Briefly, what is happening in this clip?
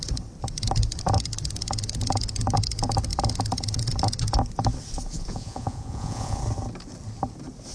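Conventional saltwater fishing reel being cranked.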